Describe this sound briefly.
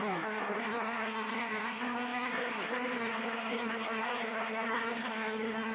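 Several short-track race cars running at speed around a paved oval. Their engines make a loud, steady drone that holds much the same pitch throughout.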